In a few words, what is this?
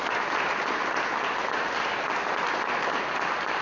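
audience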